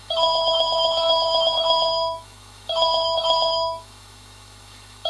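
A telephone ringing: a trilling ring tone in bursts, the first about two seconds long, a shorter one about three seconds in, and another starting near the end.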